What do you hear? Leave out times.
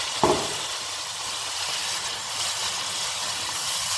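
Baby octopus and cuttlefish sizzling steadily in hot oil in a pot as tomato passata is poured in and stirred with a wooden spoon.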